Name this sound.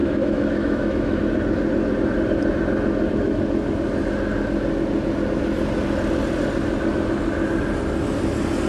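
ship engine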